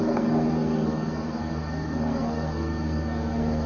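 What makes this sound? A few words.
bird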